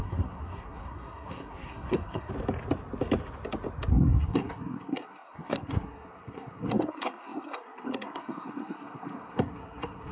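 A screwdriver clicking and scraping against the hard plastic trim of a car door panel as the trim is pried loose, with a dull thump about three and a half seconds in.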